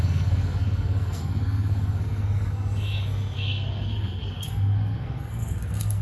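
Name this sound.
engine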